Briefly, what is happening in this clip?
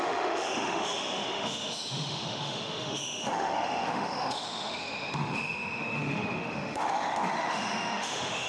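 Racquetball rally.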